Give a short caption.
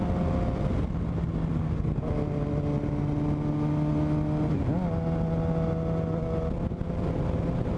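2007 Suzuki GSX-R 750's inline-four engine under way at a steady cruise, heard over wind noise. Its pitch holds steady for about half the time.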